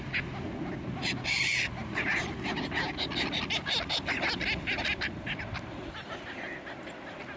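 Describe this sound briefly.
A flock of pigeons and gulls crowding round thrown bread at a pond, giving short sharp calls with flapping wings.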